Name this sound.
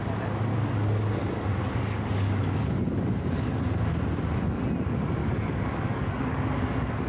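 traffic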